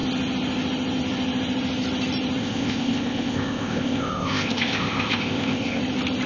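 A steady low mechanical hum, like a motor or engine running at idle, with a couple of faint ticks.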